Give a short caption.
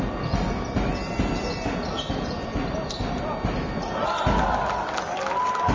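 Live basketball game in an indoor arena: a ball being dribbled on the hardwood court, with crowd noise and voices.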